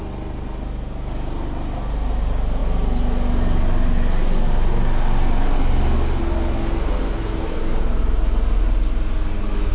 Luttons, UK - helicopter fly past ...
helicopter fly past ... lavalier mics clipped to door uprights ...